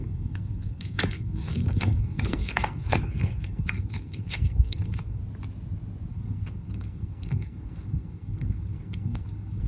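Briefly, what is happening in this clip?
Soft yellow plasticine being pulled apart and stretched by hand.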